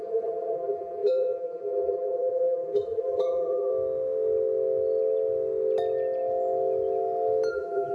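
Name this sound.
tubular bells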